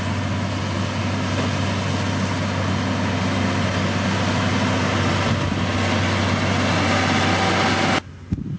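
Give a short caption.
Motor grader's diesel engine running with a steady drone while it moves with its blade in the gravel, growing gradually louder as it comes closer.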